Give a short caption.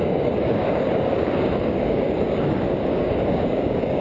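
Steady, loud wind noise from air rushing over the microphone of an action camera held out on a pole during a tandem paraglider flight.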